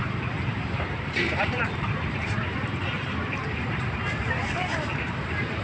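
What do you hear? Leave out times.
Indistinct background voices over a steady, noisy din of street ambience.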